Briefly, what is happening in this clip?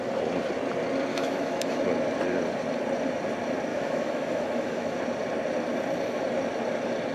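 Steady running noise of a red Meitetsu electric train standing at a station platform with its doors open.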